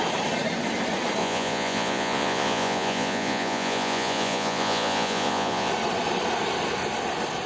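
Shatabdi Express passenger coaches rushing past at speed close by, a steady loud rolling rumble with wheels clattering over the rail joints. A train horn starts sounding just at the end.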